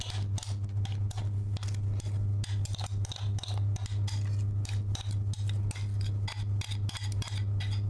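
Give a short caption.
Thick cheesecake batter poured from a glass bowl into a paper-lined cake tin, with a spatula scraping the bowl in many short clicks and scrapes. A loud steady low hum runs underneath.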